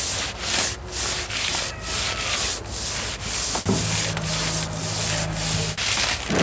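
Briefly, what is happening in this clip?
Hand woodblock printing.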